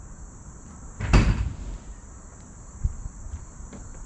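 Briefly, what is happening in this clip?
Forklift engine running and revving, rising in pitch.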